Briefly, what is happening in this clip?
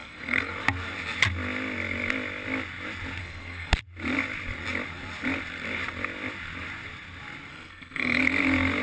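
KTM 350 XC-F dirt bike's single-cylinder four-stroke engine revving up and down with constant throttle changes, with frequent sharp knocks and clatter from the bike and camera over the rough trail.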